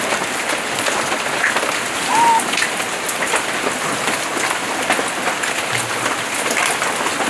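Steady hiss of rain falling on forest foliage, with a few louder individual drops and a brief faint whistled note about two seconds in.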